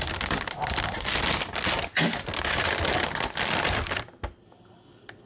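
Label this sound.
treat wrapper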